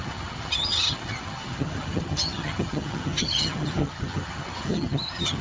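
A flock of gulls calling: four short, shrill squawks about a second apart, over a low irregular rumble.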